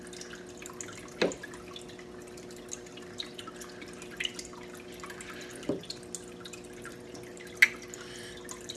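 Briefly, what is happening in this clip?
A steady low hum with faint, scattered ticks like dripping throughout.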